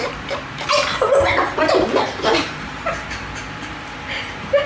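A small puppy whining and yipping in short bursts, mostly from about one to two and a half seconds in, with a few more brief cries near the end.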